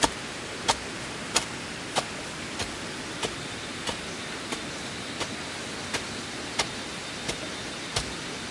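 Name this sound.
rain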